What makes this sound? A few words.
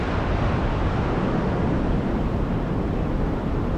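ocean waves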